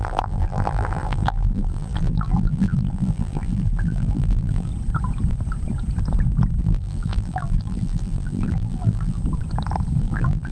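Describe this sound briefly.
Wind buffeting the microphone: a steady low rumble, with faint short high chirps scattered through it.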